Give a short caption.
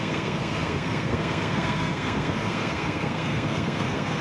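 Sonalika DI-50 RX Supreme tractor's diesel engine running steadily as the tractor is driven at road speed, with road and wind noise.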